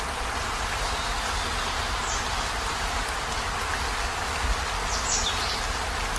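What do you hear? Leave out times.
Steady rain falling.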